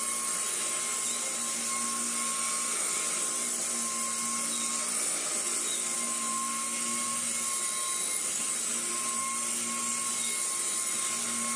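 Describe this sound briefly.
Royal 606 commercial upright vacuum cleaner running on a rug: a steady rush of air with a high motor whine.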